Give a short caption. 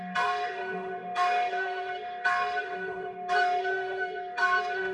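Church bells ringing a death knell (glas): the large bell swinging with its clapper striking, while two smaller bells are struck alternately.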